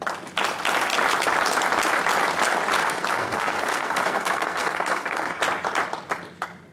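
An audience applauding. The clapping swells in just after the start and dies away near the end.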